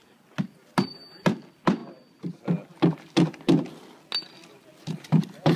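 Roofer's hammer driving nails through asphalt shingles into a plywood board: about a dozen sharp strikes in uneven runs, a few with a brief metallic ring, and a quicker run of lighter taps in the middle.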